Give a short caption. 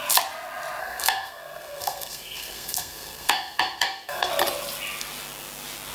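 Kitchen knife chopping rau răm (Vietnamese coriander) leaves on a thick round wooden chopping board.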